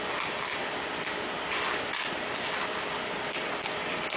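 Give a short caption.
A kitten playing with a small feathered toy on a wooden floor: irregular soft clicks and rustles from its paws, claws and the toy, coming in small clusters.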